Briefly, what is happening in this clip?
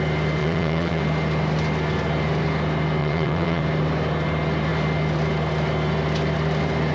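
Kubota B2150 compact tractor's diesel engine running steadily under load while it drives a rotary brush cutter mower. Scattered short cracks and snaps of brush and sticks being cut come through over the engine now and then.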